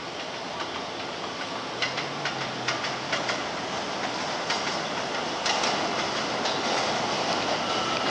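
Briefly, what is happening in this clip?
R160B subway train pulling into an elevated station.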